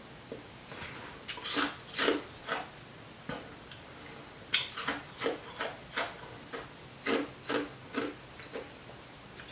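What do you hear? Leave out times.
Ice being crunched and chewed in the mouth.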